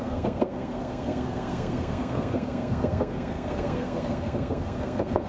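Hankai Tramway streetcar running along the track: a steady rumble and hum, with a few sharp clicks from the wheels passing rail joints.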